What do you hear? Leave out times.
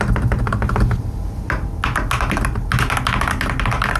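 Steady typing on a Keychron C2 Pro 8K full-size mechanical keyboard with Keychron Super Red linear switches. Its spacebar is fitted with a single silent switch, so the space presses are muted and the main keys' sound comes through.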